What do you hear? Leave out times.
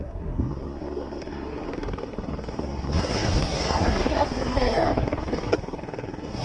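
Snowboard edge scraping and carving on firm snow, with wind buffeting the helmet-mounted action camera's microphone.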